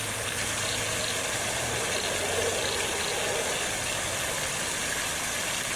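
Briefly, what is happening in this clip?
Fountain jets spraying and falling back into the water: a steady hiss, with a low hum underneath that comes and goes.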